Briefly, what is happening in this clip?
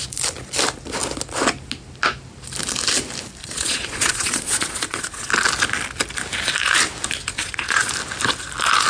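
Small foam beads tipped out of a plastic tub and handled over a bowl of slime.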